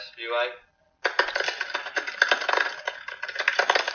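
Rapid typing on a laptop keyboard: a quick, irregular run of key clicks that starts just over a second in, after a brief spoken word.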